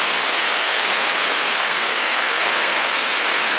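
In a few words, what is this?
rocket engine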